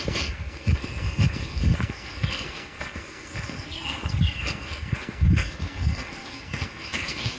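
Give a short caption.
Footsteps and camera handling of someone walking across grass.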